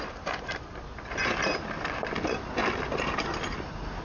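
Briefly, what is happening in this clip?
Metal hand tools clinking and rattling as they are handled and rummaged through, in irregular bunches of sharp clinks with short pauses between.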